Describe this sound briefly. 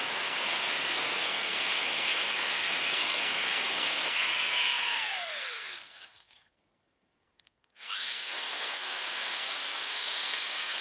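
Vevor handheld pipe belt sander running with its abrasive belt wrapped around a rusty steel pipe, a steady motor whine over the hiss of the belt grinding off rust.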